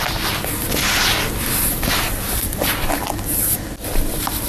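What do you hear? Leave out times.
Dry sand cement being crushed by hand: gritty crumbling with many sharp crackles as the lumps break, and a soft hiss of fine powder pouring through the fingers now and then.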